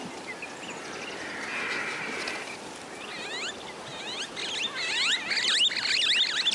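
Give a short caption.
Warthog squealing as a lioness eats it alive: scattered high, wavering squeals.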